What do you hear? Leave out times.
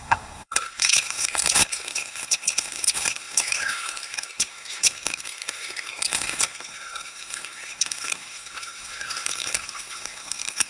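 Scattered sharp clicks and light knocks of objects being handled on a workbench, over faint rustling.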